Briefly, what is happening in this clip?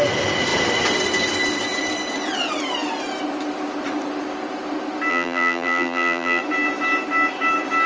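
Midland Metro T-69 tram pulling in close by.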